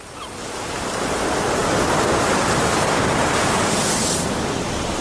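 Sea surf breaking on the shore: a rushing wash of waves that swells to its loudest about two and a half seconds in, then slowly eases off.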